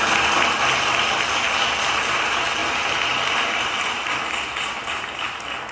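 Audience applauding, a dense steady clapping that thins out and fades near the end.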